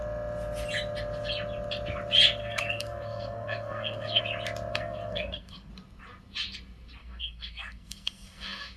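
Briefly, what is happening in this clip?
Small electric air pump of an Aircase upper-arm blood pressure monitor running steadily as it inflates the arm cuff.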